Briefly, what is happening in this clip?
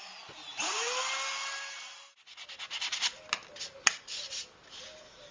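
An electric router's motor winding down with a falling pitch.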